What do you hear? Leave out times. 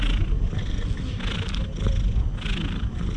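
Stray cat purring close to the microphone while its head is stroked.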